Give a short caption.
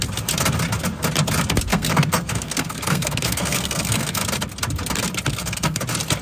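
Heavy thunderstorm rain beating on the car's roof and windshield, a dense, steady patter of drops heard from inside the car.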